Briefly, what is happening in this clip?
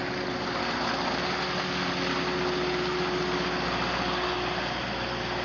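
Skid steer's Kubota V2607 2.6-litre diesel engine running.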